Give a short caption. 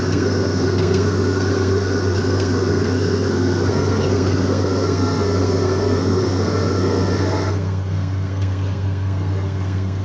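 Stir-frying in a wok over a commercial gas wok burner: a loud, steady burner and extractor-hood noise with food sizzling, and light scrapes and clicks of a metal spatula on the wok.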